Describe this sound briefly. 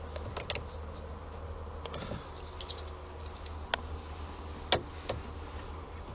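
Small metal mounting plates for magnetic window screens being handled and set in place: a scattering of sharp, separate metallic clicks, about eight in all, over a steady low hum.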